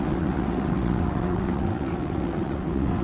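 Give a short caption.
JCB 3DX backhoe loader's four-cylinder diesel engine running steadily under load as the backhoe arm digs and lifts soil.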